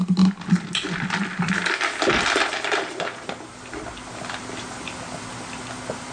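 A low, steady hum for about two seconds while the lid of an insulated tumbler is twisted, then a click and a short rush of noise as the tumbler is raised, followed by soft sipping and swallowing from it.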